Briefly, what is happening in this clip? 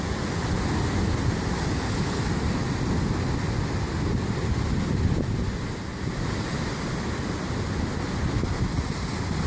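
Heavy storm surf breaking over black lava rocks: a loud, continuous rush of churning water that eases briefly a few times between breakers.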